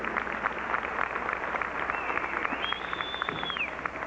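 Audience applauding, many rapid hand claps. About halfway through, a long high whistle rises a step in pitch, holds, and falls away near the end.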